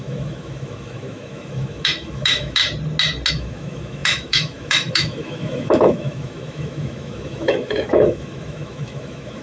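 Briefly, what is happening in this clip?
Small metal parts of a Beretta 92FS pistol being worked by hand.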